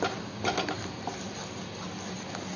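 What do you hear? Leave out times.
Wooden spatula stirring a thick tomato-and-spice masala in a black kadhai, scraping through the paste and knocking against the pan.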